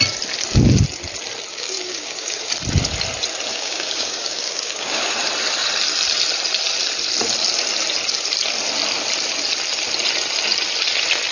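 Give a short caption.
Burger patties sizzling in hot oil in a frying pan, a steady high hiss.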